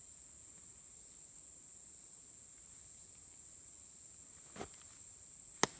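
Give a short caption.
A steady, high-pitched insect chorus that keeps on without a break.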